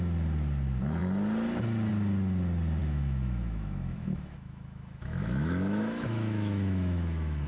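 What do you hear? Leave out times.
Mercedes-Benz C300 coupe's 2.0-litre turbocharged four-cylinder free-revving over and over, each rev climbing sharply and falling back.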